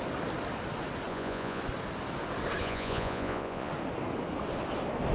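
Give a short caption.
Sea surf breaking and washing over shoreline rocks, a steady rushing wash, with wind buffeting the microphone.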